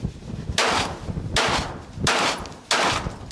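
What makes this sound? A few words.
pistol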